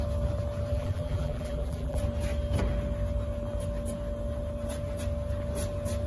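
Applicator pad rubbed in circles over car paint to work in cleaner wax, a faint soft scrubbing under a steady hum.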